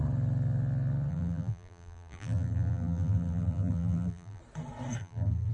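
Corgi growling in long, low rumbles, two drawn-out growls followed by two short ones near the end.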